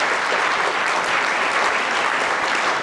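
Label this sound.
audience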